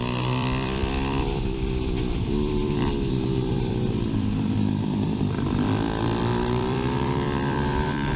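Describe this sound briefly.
Onboard sound of a stock 140cc pit bike's single-cylinder four-stroke engine at racing speed, revving up and dropping back again and again through gear changes and corners.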